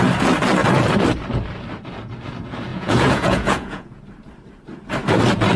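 Jet of water from a garden hose nozzle splattering and drumming against a car windshield, heard from inside. It is heavy at first, eases to quiet around three and a half to four and a half seconds in, then comes back in sharp splashes.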